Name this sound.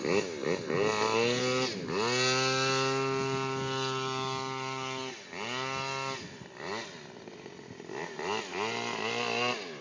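RC airboat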